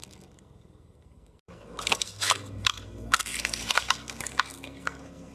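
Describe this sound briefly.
Crackling and crunching as a slowly rolling car tyre crushes plastic-wrapped items on asphalt, in several short bursts cut together.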